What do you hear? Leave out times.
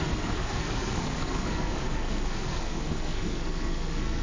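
Loud, steady rush of air over the canopy of an engineless Schleicher ASK 13 glider, heard from inside the cockpit during a low pass.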